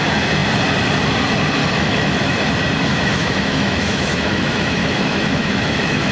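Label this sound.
freight train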